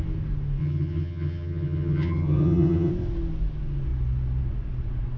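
Audi S3 8P's turbocharged 2.0-litre four-cylinder engine heard from inside the cabin on the move. The revs rise, dip about half a second in, climb again, then level off. It runs smoothly, its misfire cured by new spark plugs and coil packs.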